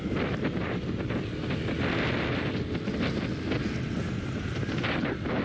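Wind rushing and buffeting over the microphone of a moving motorcycle, with the motorcycle's engine running beneath it.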